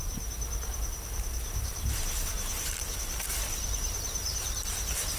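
An insect's high, steady trill, pulsing very fast, with a few faint clicks over it.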